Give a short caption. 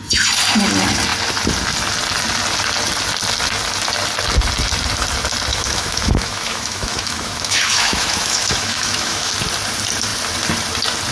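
Gram-flour batter of noodle pakoras deep-frying in hot mustard oil.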